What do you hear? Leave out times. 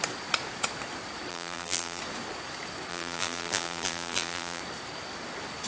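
Scattered sharp knocks and clicks, often in quick runs of three or four.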